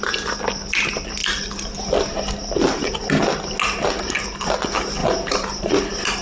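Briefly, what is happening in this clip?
A person chewing fried fish and rice eaten by hand, with irregular smacking clicks from the mouth.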